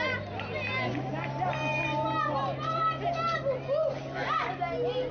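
Children's voices calling and shouting across a ball field, mixed with crowd chatter, over a steady low hum that steps up slightly in pitch about a second in.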